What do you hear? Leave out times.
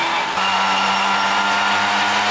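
Small two-stroke auxiliary engines of several Saxonette and Spartamet motor-bicycles running together on a group ride, heard from one of the moving bikes. Several steady engine notes sit at slightly different pitches.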